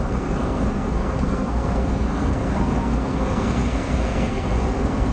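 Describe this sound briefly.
Opel Blazer SUV cruising at about 100 km/h, heard from inside the cabin: a steady engine drone mixed with tyre and wind noise.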